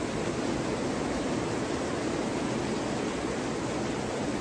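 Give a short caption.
Heavy rain falling steadily, an even, unbroken hiss of dense drops.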